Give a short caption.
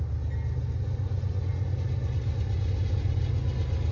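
Diesel locomotives of a BNSF freight train running with a loud, steady low engine rumble.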